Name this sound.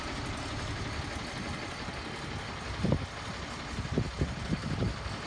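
truck engine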